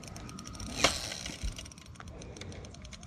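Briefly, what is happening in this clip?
Spinning reel being wound in against a hooked fish, its gears ticking rapidly.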